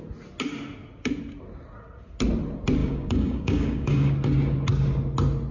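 Repeated sharp knocks on a tractor's rear tail-lamp and fender-light fitting. Two single knocks come first, then a quick run of about eight at two or three a second, with a low steady hum under the later ones.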